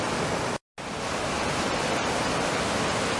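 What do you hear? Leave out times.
Whitewater of a fast river rushing through a narrow rock canyon and over rapids: a steady, dense rushing noise.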